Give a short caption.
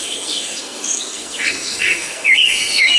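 Several songbirds chirping and trilling in overlapping high calls.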